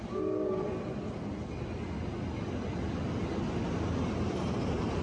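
Amtrak San Joaquin passenger cars rolling past as the train pulls out of the station: a steady rumble of wheels on rail that grows louder toward the end. A short tone sounds about half a second in.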